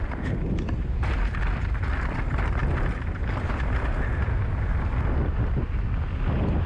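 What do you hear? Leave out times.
Wind buffeting the microphone of a rider-mounted action camera as a mountain bike rolls along a dirt trail, with steady tyre noise on dirt and gravel. Scattered short knocks and rattles from the bike run through it.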